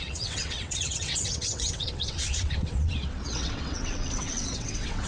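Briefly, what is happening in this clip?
Many small aviary birds, finches and softbills, chirping and calling over one another in short high notes and trills.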